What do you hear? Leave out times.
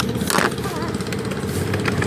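Petrol engine of a 1996 Mercedes-Benz idling steadily, with three sharp knocks as the plastic intake ducting is handled.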